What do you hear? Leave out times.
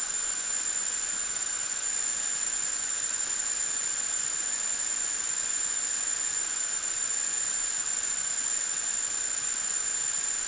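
Steady electrical hiss with a constant high-pitched whine, unchanging throughout: noise from the sewer inspection camera's recording rather than any sound from the pipe.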